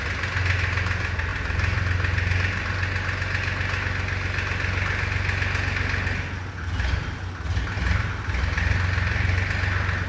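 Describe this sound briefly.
Fendt Farmer 2 tractor's diesel engine running at idle on a cold start after long glow-plug preheating.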